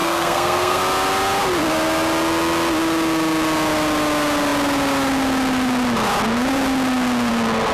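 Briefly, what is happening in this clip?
Sport motorcycle engine at high revs on a race track.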